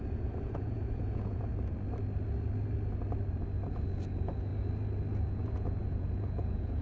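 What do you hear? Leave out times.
Land Rover Defender 90 Td5's five-cylinder turbodiesel engine running as the vehicle drives a dirt track: a steady low rumble.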